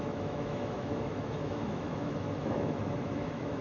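Steady room noise with an even hum and hiss and no speech, through a live microphone and PA.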